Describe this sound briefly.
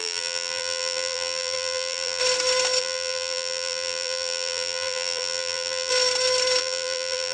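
Small electric blade spice grinder grinding whole spices, including whole nutmeg.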